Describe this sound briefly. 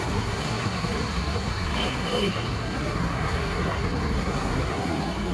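Road traffic at an intersection: scooters and cars drive past with a steady run of engine and tyre noise.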